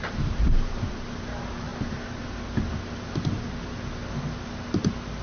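A few scattered light clicks and taps as game cards and a calculator are handled on a tabletop, over a faint steady room hum.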